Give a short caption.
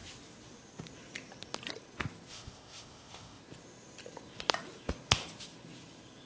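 Hands working a head massage.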